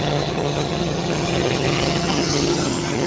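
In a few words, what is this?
jet engine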